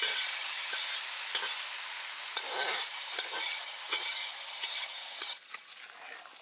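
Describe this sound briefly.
Dried red chillies and garlic frying in hot oil in a large aluminium wok, sizzling in two loud spells that each start suddenly, with a metal ladle clicking and scraping against the pan as it is stirred.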